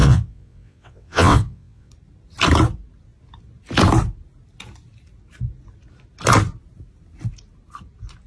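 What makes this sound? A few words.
slime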